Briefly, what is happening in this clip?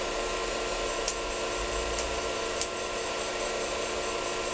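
Rife plasma wave generator running, set to 528: a steady electrical buzz with several held tones from the lit plasma tube and its RF amplifier, with a few faint clicks.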